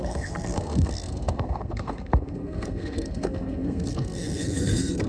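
A fishing reel being cranked, its gears ticking in quick irregular clicks over the low rumble of wind and water.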